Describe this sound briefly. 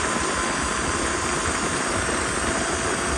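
Volcon Grunt electric off-road motorcycle riding at speed.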